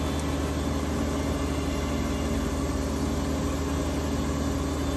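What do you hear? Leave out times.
Kubota BX2380 sub-compact tractor's three-cylinder diesel engine running steadily while it drives a front-mounted Kubota BX2816 snowblower that throws snow out of its chute.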